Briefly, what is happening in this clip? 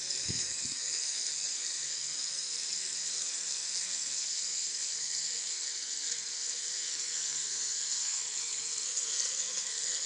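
Handheld electric core drill with a water-fed core bit boring into a rooftop slab: the motor runs at a steady high-pitched whine under load.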